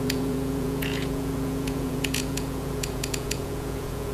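Hot glue gun's trigger clicking, some clicks single and some in quick runs of two or three, as glue is squeezed out onto a paper cone. A brief soft rustle comes about a second in.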